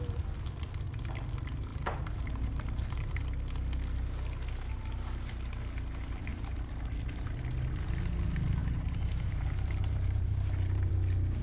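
Food frying in a pan: faint scattered crackles over a steady low rumble that grows louder in the second half, with one sharp click about two seconds in.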